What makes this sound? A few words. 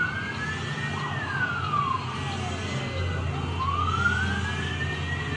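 siren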